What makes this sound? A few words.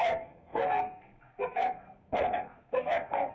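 dog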